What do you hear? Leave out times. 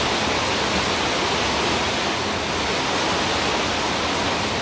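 A steady, even hiss that does not change or pause, with no separate knocks or clicks standing out.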